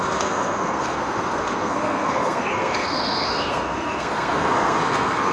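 Outdoor ambience: a steady rush of distant traffic that swells a little near the end, with a few short bird chirps about halfway through.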